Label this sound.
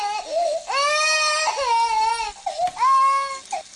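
child crying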